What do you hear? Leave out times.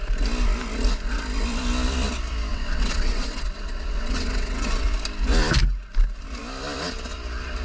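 Dirt bike engine revving up and down again and again while being ridden, with a few sharp knocks and some scraping and clatter from the bike over rough ground.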